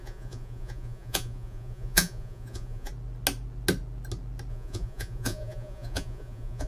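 Lever switch on a Grass Polygraph module being flicked back and forth, latching one way and momentary the other: about a dozen sharp, irregularly spaced clicks of the switch action.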